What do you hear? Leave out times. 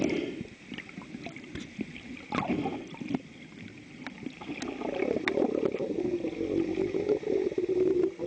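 Muffled underwater water noise.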